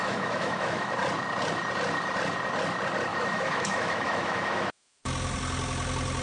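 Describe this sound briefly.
Heavy truck engine sounds running and idling, in several clips joined with sudden cuts, each a steady engine note of its own. After the last cut the engine revs up.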